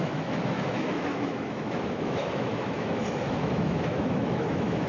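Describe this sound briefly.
Autorack freight cars rolling past on steel rails, a steady loud rumble of wheels with clickety-clack over the rail joints.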